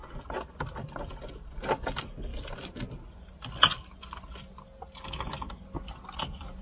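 Plastic radio wiring-harness connectors and loose wires clicking and rattling as they are handled and plugged together behind a Toyota Corolla's dashboard, with one sharper click about three and a half seconds in.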